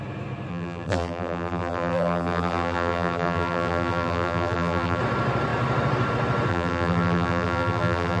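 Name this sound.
lathe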